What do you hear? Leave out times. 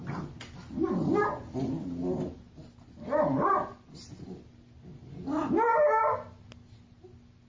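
An eight-week-old Great Dane puppy growling and barking in four short bouts, the last the loudest, while playing with a raccoon.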